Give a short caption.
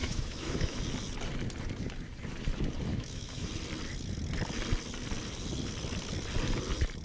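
Mountain bike ridden down a dirt singletrack, heard from a camera mounted on the rider.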